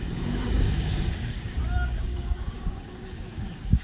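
Ford Ranger Raptor pickup's engine running with a low, steady rumble as the truck is towed out of slippery mud, with faint voices and a short low thump near the end.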